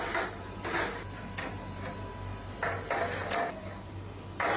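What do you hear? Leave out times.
Stainless-steel ice-bar mould trays being set down and slid on a concrete floor: a handful of irregular metal clatters and scrapes, over a steady low machine hum.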